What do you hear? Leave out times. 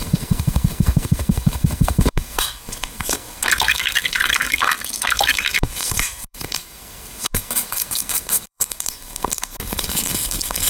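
Close-miked handling sounds of cosmetics being worked onto a paper face drawing, in a string of short cuts: wet squishing and dabbing of face cream with fingertips, a pencil scratching on the paper, and a lip gloss wand clicking and smearing. Many small taps and clicks run through it.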